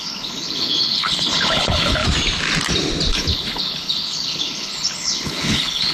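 Hooked trout splashing and thrashing in the river as it is played on a fly line, with a few sharp splashes about two and three seconds in. Birds chirp throughout.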